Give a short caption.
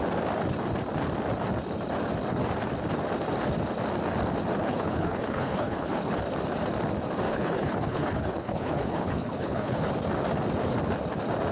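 Motorcycle cruising at a steady speed: a continuous rush of wind over the microphone mixed with road and engine noise.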